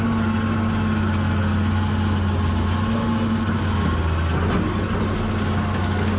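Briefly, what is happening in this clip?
Diesel engine of a John Deere excavator running steadily under hydraulic load while its boom-mounted toothed mulching head grinds brush and small trees, the engine note shifting slightly up and down a few times as the load changes.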